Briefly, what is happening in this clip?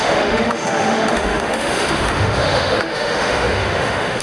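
Table tennis balls clicking irregularly off bats and tables, several tables in play at once, over a steady hubbub in a large sports hall.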